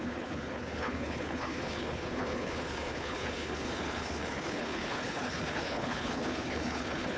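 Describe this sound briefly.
Passenger coaches of a steam-hauled rail tour rolling slowly past over pointwork, the wheels clicking irregularly over rail joints and crossings, with a faint steady whine underneath.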